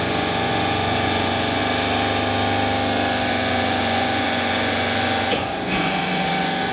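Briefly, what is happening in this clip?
Refractory brick forming press running, its hydraulic pump unit giving a steady hum with a whine.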